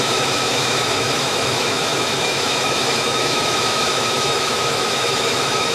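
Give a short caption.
F-35C's single F135 jet engine running steadily at low taxi power: a continuous rush of noise with high, whining tones.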